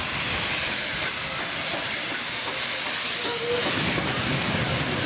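Somerset & Dorset Joint Railway 7F 2-8-0 steam locomotive No. 88 drawing slowly alongside the platform, with a steady loud hiss of steam.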